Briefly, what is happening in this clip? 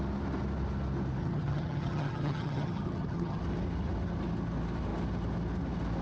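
Diesel engine of a narrow-gauge forest-railway locomotive running steadily, heard from inside its cab.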